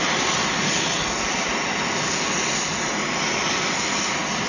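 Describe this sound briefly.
Oxy-fuel cutting/heating torch flame hissing steadily as it heats a stainless steel rod for bending.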